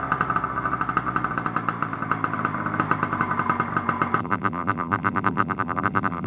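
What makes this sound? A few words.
bicycle engine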